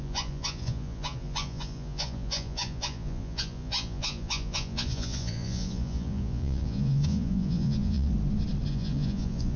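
Light, regular ticks, about three a second, of a fine colouring tip dabbing onto watercolour card to blend the colour, stopping about five seconds in. After that, a low hum with soft rustling as the card is handled.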